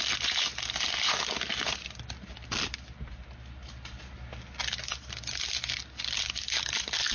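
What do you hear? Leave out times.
Foil-plastic wrapper of a football trading-card pack crinkling and tearing as it is worked open by hand, in repeated bursts with a few sharp clicks.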